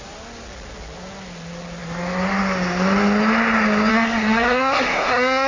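Engine of a small off-road buggy driven through snow, rising out of near silence about one and a half seconds in and growing louder as it approaches, its pitch wavering up and down with the revs. A brief sharp click near the end.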